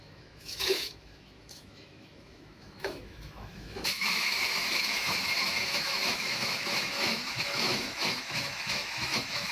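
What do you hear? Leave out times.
A couple of knocks.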